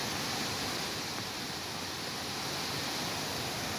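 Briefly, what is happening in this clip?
Muddy river in flood rushing over rocks in white-water rapids: a loud, steady rush of churning water.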